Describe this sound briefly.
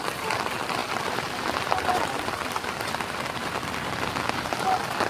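Steady rain falling, with many sharp separate drop ticks over an even hiss.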